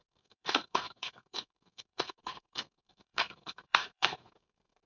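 A deck of tarot cards shuffled by hand: a run of soft, irregular card clicks and flicks that stops about four and a half seconds in.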